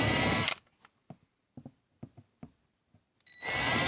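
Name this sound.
cordless drill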